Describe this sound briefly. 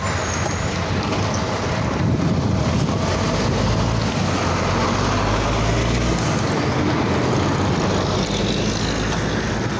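Road traffic noise heard from a moving bicycle.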